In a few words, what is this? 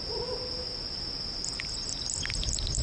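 bubbling liquid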